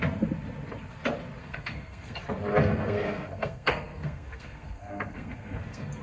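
Knocks and scrapes of chairs and table handling as several people stand up from a long table, with a faint murmur of voices, busiest about half-way through.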